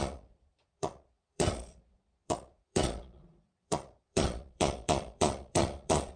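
Hammer striking a punch set against an old spark plug's ceramic insulator, driving it out of the threaded steel shell. About a dozen blows, each ringing briefly: spaced about a second apart at first, then quicker, roughly three a second, from about three and a half seconds in.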